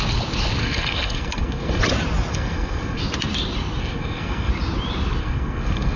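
Steady wind and water noise around a fishing kayak, broken by three sharp clicks or knocks, the loudest about three seconds in.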